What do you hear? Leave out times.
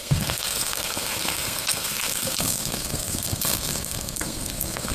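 Bacon frying in a steel pan over a wood fire.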